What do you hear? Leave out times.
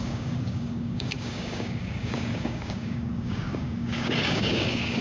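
An angler handling a fishing rod and reel while casting and retrieving: clothing rustling against the chest-mounted camera.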